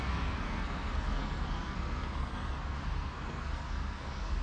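Steady city street traffic noise: a low rumble under an even hiss.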